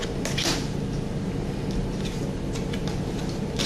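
A few soft clicks and taps of cards being handled and laid down on a table. The sharpest comes about half a second in, with another pair just before the end.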